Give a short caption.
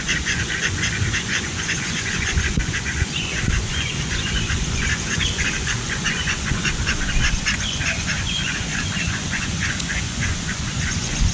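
Mallard ducks quacking while feeding, a steady run of short, quiet calls.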